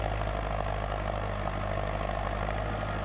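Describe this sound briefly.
Ford 6610 tractor's four-cylinder diesel engine running steadily under load while pulling a disc plough through dry soil.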